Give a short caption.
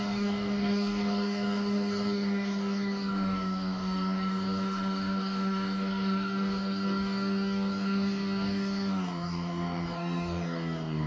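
Johnson 15 hp outboard motor running steadily at high speed, driving an inflatable boat.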